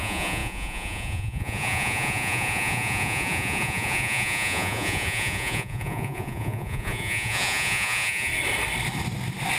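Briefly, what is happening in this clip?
Loud, steady wind rushing past a GoPro camera through a skydive: aircraft noise at the open door.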